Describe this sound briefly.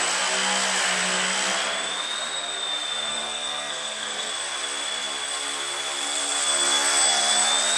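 Electric motor and propeller of an indoor foam 3D RC plane, running with a steady high whine.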